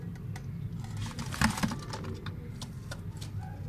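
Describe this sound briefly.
Ferozpuri pigeons cooing in a coop, a low steady murmur.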